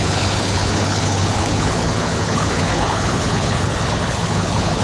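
Steady road-vehicle noise: a constant low engine hum under an even hiss.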